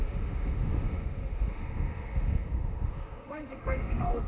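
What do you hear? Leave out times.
FPV racing quadcopter's electric motors and propellers whining, the pitch rising and falling quickly with throttle changes over a rush of wind.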